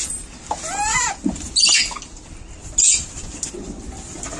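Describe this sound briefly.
Rhesus macaques squabbling over food. A young monkey gives a wavering squeal.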